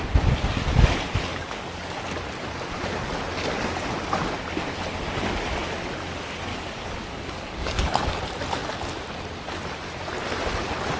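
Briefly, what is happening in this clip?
Sea waves washing and breaking around a rock, swelling and falling.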